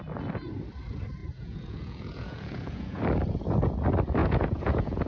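Street traffic of motorcycles and auto-rickshaws, with wind buffeting the microphone. It grows louder about three seconds in.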